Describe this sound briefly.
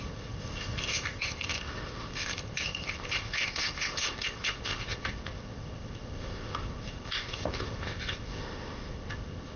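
Utility knife cutting the excess rubber of a tyre repair plug off flush with the tread: scattered sharp clicks and short scrapes of the blade against rubber.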